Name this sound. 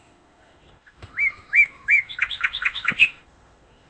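bird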